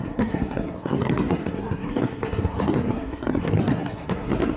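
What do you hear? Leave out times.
Fireworks display.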